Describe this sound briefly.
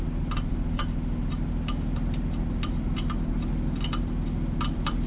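An engine idling with a steady low hum, with light metallic clicks from wrenches on the air-line fittings scattered throughout.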